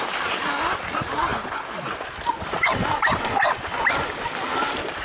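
Dogs barking: a quick run of about five short barks around three to four seconds in, over the light splashing of dogs running through shallow water.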